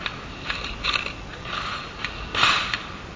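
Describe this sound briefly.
Loose rifle cartridges clinking and scraping as they are picked from an ammo box and pressed by hand into a magazine, in short irregular bursts.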